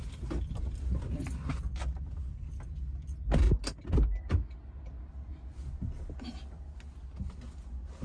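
Someone getting out of and leaning back into a parked car: rustling and handling noises at the driver's seat and open door, with loud thumps about three and four seconds in, over a steady low rumble.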